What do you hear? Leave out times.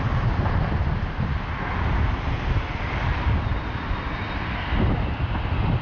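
Wind buffeting the microphone of a moving bicycle: a loud, gusting low rumble, with road and traffic noise mixed in.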